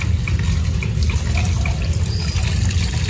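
Tap water running from a hose into a bucket of leafy greens and splashing steadily, with hands stirring and lifting the greens as they are rinsed.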